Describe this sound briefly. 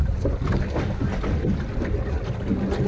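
Water rushing and slapping against the hull of an Optimist dinghy under sail, with wind rumbling on the microphone; an irregular, loud, continuous wash with many short splashes.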